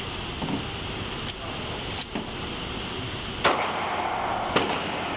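Magazine change on a ParaOrdnance P-10 .45 pistol, with small clicks and clacks, then two sharp gunshots about a second apart in the second half, the first the loudest, over steady indoor-range noise.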